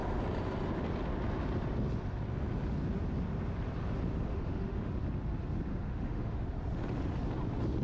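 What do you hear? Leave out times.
Motorcycle engine running while riding, with loud wind rumble on the microphone.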